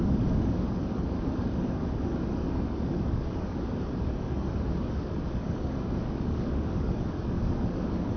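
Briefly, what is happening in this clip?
Steady low rumble of a car in motion heard from inside the cabin: tyre, road and engine noise at a constant level, with no distinct events.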